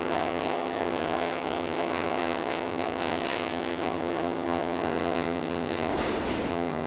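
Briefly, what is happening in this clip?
New York City subway train of stainless-steel cars running past the platform: a steady rumble of wheels with clacking over the rail joints.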